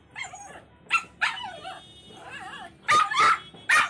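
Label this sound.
dog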